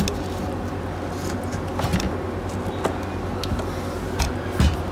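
Light scattered clicks and scrapes of a plastic playing card being worked along the edge seam of a Samsung tablet to prise the glued display free, with one sharper click near the end.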